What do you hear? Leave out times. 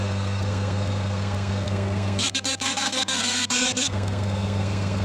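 Wood lathe running with a steady motor hum.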